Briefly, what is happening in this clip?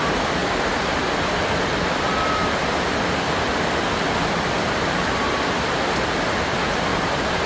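Steady rain falling, a dense, even hiss that does not let up.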